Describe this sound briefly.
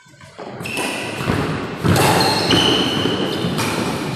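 Badminton rally in a large, echoing hall.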